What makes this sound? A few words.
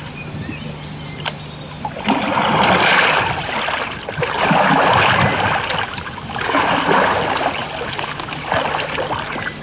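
paddle splashing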